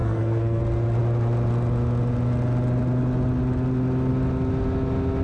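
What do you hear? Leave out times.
Bambino kart's small two-stroke engine heard from onboard, running at a steady high pitch.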